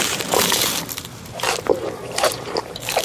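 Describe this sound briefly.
Brown bear breaking off and chewing honeycomb.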